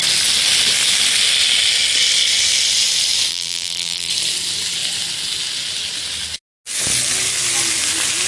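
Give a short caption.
Burger patties, chopped onions and potato wedges sizzling on a Blackstone flat-top griddle: a steady frying hiss.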